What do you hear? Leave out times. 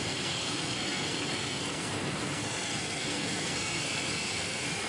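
Industrial strawberry washing machine running: a steady hiss of water churning in the wash tank and spraying from the nozzle bars, with a low steady hum from the machine underneath.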